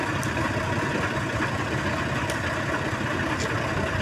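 Crane tow truck's engine idling steadily, a low, even running sound with a few faint clicks over it.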